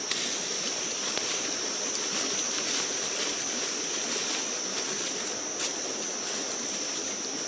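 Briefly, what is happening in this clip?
An insect's steady high-pitched trill over the even rush of a stream, with a few faint clicks now and then.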